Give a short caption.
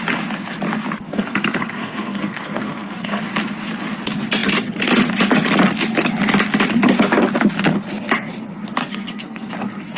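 Blocks of dyed gym chalk crushed and crumbled by hand.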